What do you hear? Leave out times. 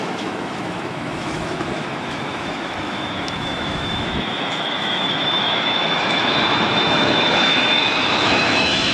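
Jet engines of a twin-engine widebody airliner, a Boeing 787, on landing approach passing low overhead.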